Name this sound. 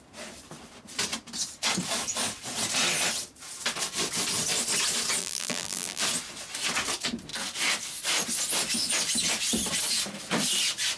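hand saw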